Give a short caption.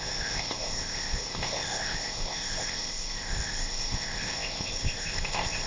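Insects calling: a steady high-pitched buzz.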